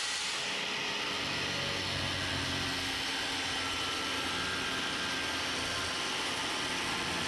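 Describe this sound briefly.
Corded angle grinder cutting through a steel cam bolt on a rear lower control arm, running steadily under load. The bolt is being cut because it cannot slide out past the rear drive module.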